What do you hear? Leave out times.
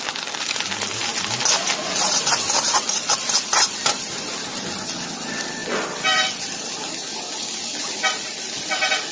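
Food sizzling in a hot wok while a metal spatula scrapes and tosses it, a steady hiss broken by frequent scrapes and clicks as egg and shredded vegetables and chicken are stir-fried.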